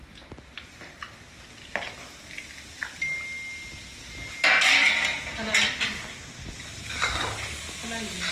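Steel plate and spatula clinking against a steel kadhai (Indian wok) as flour is tipped in and stirred. About five seconds in comes a louder stretch of metal scraping, with the flour sizzling in the hot pan.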